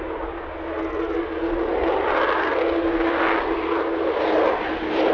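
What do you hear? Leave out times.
Lockheed U-2S's single General Electric F118 turbofan at take-off power as the aircraft lifts off and climbs out overhead.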